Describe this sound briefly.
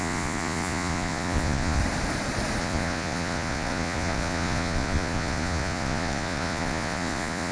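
Big Sioux River waterfall and rapids rushing: a steady, even wash of falling water with no letup, with low gusts of wind buffeting the microphone.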